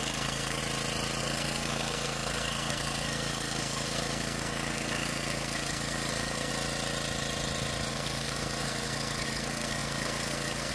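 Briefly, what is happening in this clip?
Pubert Nano mini tiller's small engine running steadily as its tines work through dry soil.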